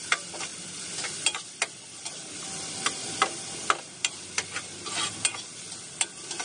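Onion, ginger and tomato sautéing in a pot: a steady sizzle, with irregular clicks and scrapes of a utensil stirring against the pot.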